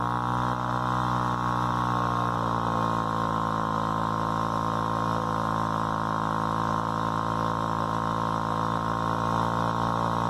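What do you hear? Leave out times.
Hero Honda Karizma ZMR's 223 cc single-cylinder engine revving hard in a stationary burnout, the rear tyre spinning against the road until it smokes.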